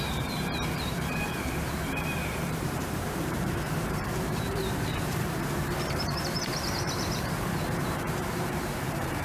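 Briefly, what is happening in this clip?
Birds calling over a steady low background hum.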